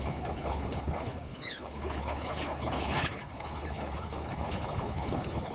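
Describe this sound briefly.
Heavy diesel machinery, a Shantui crawler bulldozer, running steadily and loud.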